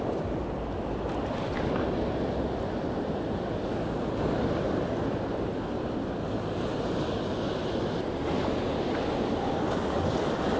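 Ocean surf washing in steadily close by, with wind buffeting the microphone.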